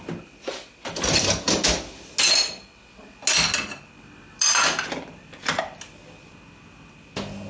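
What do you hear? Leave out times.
Kitchen clatter: scattered clinks and knocks of dishes and utensils being handled.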